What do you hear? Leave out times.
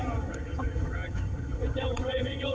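A pitched baseball smacking into the catcher's mitt.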